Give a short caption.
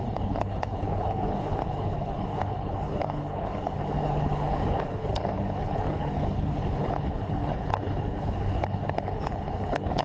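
Wind rushing over a bike-mounted camera's microphone, with tyre noise from a road bicycle rolling on a tarmac lane.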